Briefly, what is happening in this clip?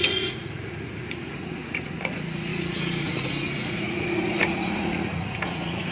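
Scattered metallic clicks of an 8 mm T-handle wrench turning and seating the bolts of a motorcycle's side engine cover as they are tightened down.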